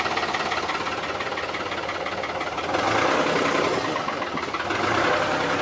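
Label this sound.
tractor engine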